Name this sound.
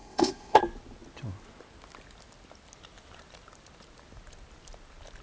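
pouring water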